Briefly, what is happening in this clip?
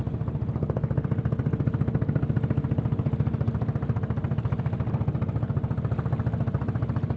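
Small boat's engine running steadily while the boat is underway.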